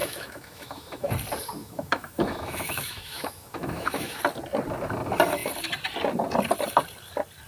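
A Shimano Twin Power 4000 PG spinning reel being cranked to bring in a hooked fish, its handle and gears whirring and clicking. Water splashes against the boat's hull about every second and a half.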